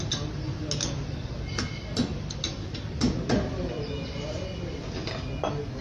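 Irregular metallic clicks and taps from hands and a tool working on a Toyota Highlander's front disc brake caliper as it is fitted over new pads and bolted up, a few of the taps ringing briefly.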